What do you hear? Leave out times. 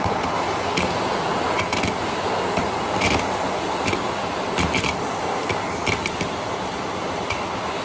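Vacuum cleaner running steadily with its hose nozzle on a rug, sucking up small squares of paper and card that rattle up the hose as scattered sharp clicks.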